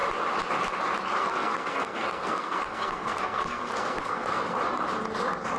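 An audience applauding: many hands clapping in a dense, steady wash.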